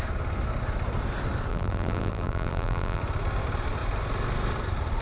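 Bajaj Dominar motorcycle with a single-cylinder engine riding along at a steady pace, a constant low rumble under wind blowing on the microphone.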